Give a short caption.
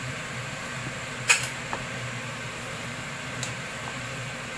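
A utensil tossing vegetables in a nonstick pan, with a few sharp clicks of it knocking against the pan.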